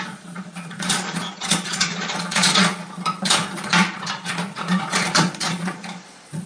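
Hands handling the plastic bidet plate and toilet-seat hinge fittings: irregular clicks, scrapes and rustles, over a steady low hum.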